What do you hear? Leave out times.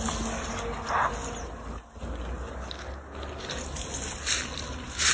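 Wind rumbling on a phone microphone, with bouts of rustling and splashing from a dog wading through flooded reeds.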